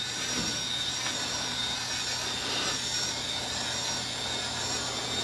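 SwitchBot Curtain robot's small electric motor running steadily as it drives along the curtain rod, pulling a heavy curtain open: a steady mechanical whir with a thin high whine.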